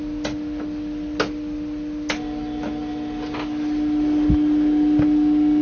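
A steady low tone from the running 1949 Admiral 24C15 vacuum-tube television, with a few sharp clicks. About two seconds in, around the change of test pattern from crosshatch to vertical bars, a click brings in further higher steady tones, and the sound then grows slightly louder.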